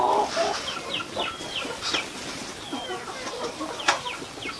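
Chickens clucking, with short high chirps scattered throughout and a few soft crinkles of a banana-leaf wrapper being handled.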